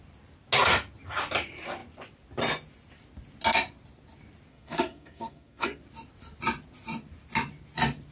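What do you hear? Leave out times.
Twisted iron bar scraping and clinking against the steel pins and plate of a hand bending jig as it is bent into a C-scroll, in scattered knocks and scrapes with short pauses between them.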